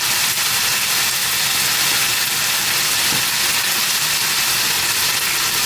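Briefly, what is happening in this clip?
Diced bacon frying in a pan, a steady sizzling hiss of hot fat.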